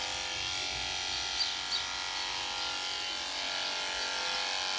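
Handheld electric horse clippers running at a steady pitch as they shave a horse's coat. Two short high chirps come about one and a half and two seconds in.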